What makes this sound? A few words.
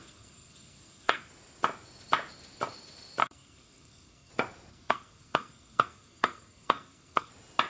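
knocking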